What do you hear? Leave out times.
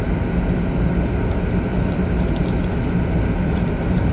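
Steady low hum and hiss of room machinery in a veterinary procedure room.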